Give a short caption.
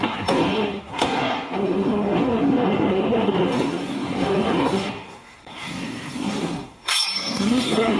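Aluminium rails of a router sled being handled and set onto the slab: sharp knocks and clatters of metal profile on metal and wood.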